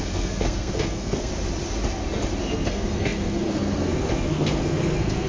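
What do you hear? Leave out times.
Passenger train running on the rails, its wheels clicking steadily over the rail joints.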